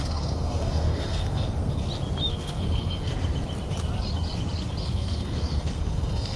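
Several birds singing in the trees: short high chirps and whistled glides over a steady, rapid trill of repeated notes, with a low rumble underneath.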